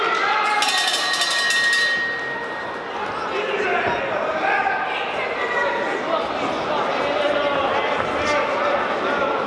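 A boxing ring bell is struck in a rapid run of strokes about half a second in and rings on briefly, starting the round. Crowd voices and shouts carry on underneath.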